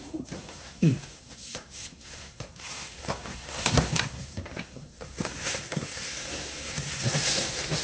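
Plastic bag of cat litter rustling and crinkling as litter pellets are poured into the drum of an automatic self-cleaning litter box, with scattered knocks and clicks and a hiss of pellets pouring near the end. A short sharp sound stands out about half a second in.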